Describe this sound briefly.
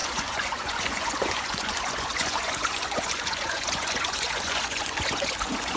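A shallow creek trickling over stones.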